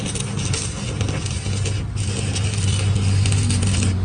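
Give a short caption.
Stick (arc) welding on a cracked truck chassis rail.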